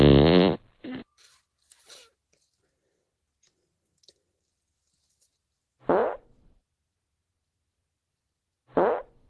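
Air blown by mouth through a pen's narrow ink cartridge tube to force the ink out, making a pitched buzz. One long buzz stops about half a second in, then two short buzzes, each falling in pitch, come near the middle and near the end.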